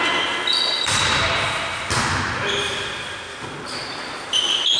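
Volleyball being struck during a rally: a few sharp hits, two about a second apart and a weaker one later, each echoing around a large hall, with short high squeaks of shoes on the court floor.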